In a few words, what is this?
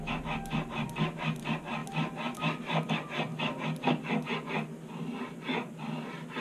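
hand tool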